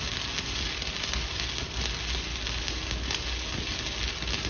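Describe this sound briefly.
Stick (SMAW) welding with a 7018 rod, run vertical-up as a stringer bead on a 1-inch plate.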